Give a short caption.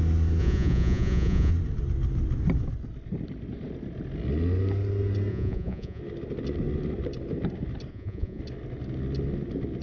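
A 50cc scooter's small single-cylinder engine running and pulling away, its pitch rising and falling several times as the throttle is opened and eased off.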